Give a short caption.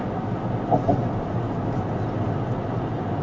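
Steady road and engine noise heard from inside the cabin of a car driving at speed.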